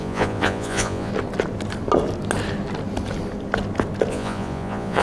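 Grated raw potato batter being stirred in a stainless steel bowl: faint, irregular wet crunching of the potato shreds, with scattered sharp taps of the utensil against the bowl.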